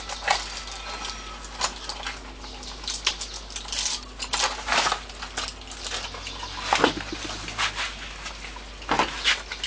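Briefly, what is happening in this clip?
Irregular clicks and knocks.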